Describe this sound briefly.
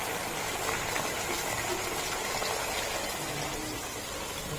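Spiced chicken and potatoes cooking in masala in an aluminium pot on a gas stove, with a steady sizzle.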